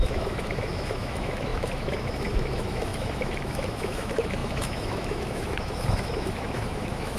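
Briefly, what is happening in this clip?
Steady rushing of a river.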